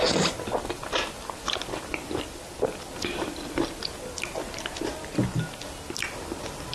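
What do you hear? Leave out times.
Close-miked mouth sounds of eating semolina fufu with slimy okra soup by hand.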